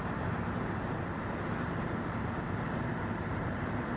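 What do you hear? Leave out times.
Steady engine noise: a constant low hum from a running motor, over an even wash of traffic-like noise, unchanged throughout.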